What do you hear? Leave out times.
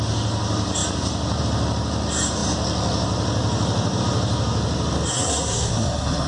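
Diesel engines of an approaching freight train's lead locomotives, EMD GT22s, running with a steady low drone.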